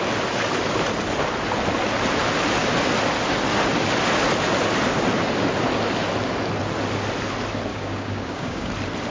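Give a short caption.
Powerboats running at speed through breaking waves: a steady low engine drone over the rush of spray and surf, with wind buffeting the microphone.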